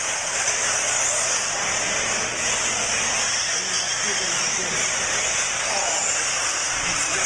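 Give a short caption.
Several 1/8-scale RC buggy nitro engines running together as the cars lap the track to warm up, a steady high-pitched drone.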